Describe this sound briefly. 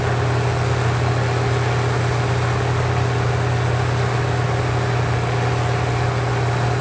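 Case IH 1660 Axial-Flow combine harvesting corn with its corn head: a steady, unchanging diesel engine drone with a constant hum of threshing machinery over it.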